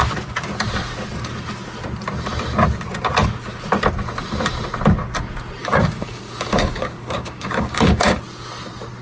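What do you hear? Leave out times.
Irregular small clicks, scrapes and rustles of solid copper 12/2 Romex wires being twisted together, by hand and with lineman's pliers. A faint steady low hum runs underneath.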